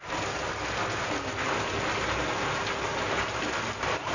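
Heavy rain falling in a steady, even hiss, after a brief dropout at the very start.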